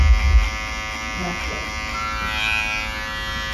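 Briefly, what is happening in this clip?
Gamma+ Rebel cordless hair clipper running steadily with its blade lever fully open, cutting hair on the side of the head.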